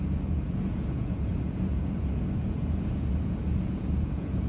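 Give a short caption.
Steady low rumble of road and tyre noise inside a moving car's cabin, with a few faint clicks.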